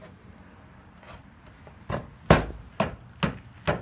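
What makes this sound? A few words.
tow hook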